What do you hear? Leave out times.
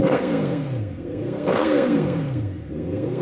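Suzuki GSX1300R Hayabusa inline-four engine exhaling through an aftermarket sport muffler.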